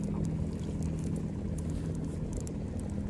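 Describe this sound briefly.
A steady low engine hum, typical of a boat motor running nearby, with a few faint scattered clicks over it.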